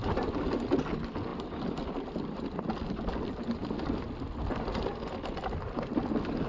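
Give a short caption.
Hardtail e-mountain bike riding down a dirt forest trail: rolling tyre noise over dirt and roots with the chain and frame rattling at every bump.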